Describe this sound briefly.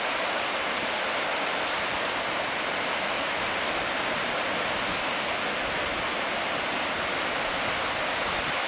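Marmore Falls, a tall man-made multi-tier waterfall, in full flow during its scheduled water release: a steady, even rush of falling water.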